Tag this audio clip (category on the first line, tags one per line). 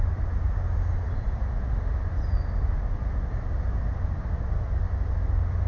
Soundscapes > Nature
raspberry-pi
nature
phenological-recording
soundscape
natural-soundscape
alice-holt-forest
meadow
field-recording